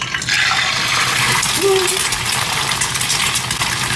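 Egg sizzling and crackling in hot canola oil in a frying pan, starting a moment in as the egg drops in.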